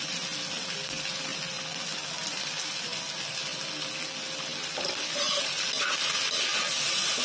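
Tofu sisig sizzling steadily in a hot pan. About four and a half seconds in it is stirred, with scraping strokes and two sharp knocks of the utensil against the pan.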